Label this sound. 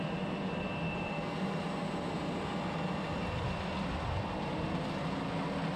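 tractor engine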